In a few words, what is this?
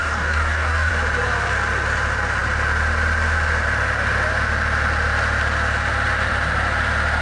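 jeep engine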